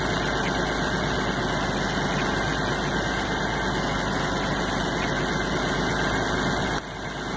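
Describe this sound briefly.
A tractor's diesel engine running steadily while it powers a timber-loading crane.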